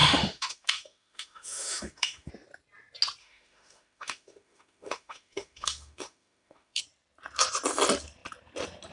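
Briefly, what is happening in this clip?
A person chewing and crunching mouthfuls of food close to the microphone, with many short mouth clicks and smacks coming in clusters.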